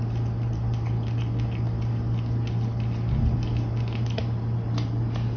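A cat chewing and eating rice mixed with tuna: many faint, quick, wet mouth clicks, with a soft bump about halfway through, over a steady low hum.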